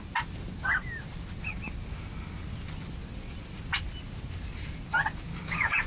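Young turkeys calling: a handful of short, high, scattered chirps and yelps, with sharp ones about half a second and three and a half seconds in and a little cluster near the end.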